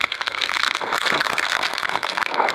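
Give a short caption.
Heavy thunderstorm downpour: a steady, dense patter of rain made up of many sharp, crackling drop impacts.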